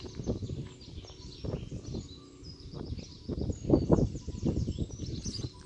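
Birds chirping and singing, with irregular low rumbles underneath that are loudest a little past three and a half seconds in.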